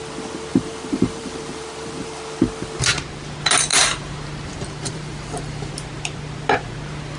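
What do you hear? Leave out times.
Scattered light clicks and taps of hands and tools handling glued rubber-magnet strips on a workbench.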